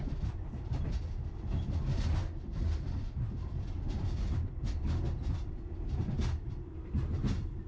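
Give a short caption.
Passenger carriage of a moving train heard from inside: a steady low rumble of wheels on track with frequent irregular clicks and knocks.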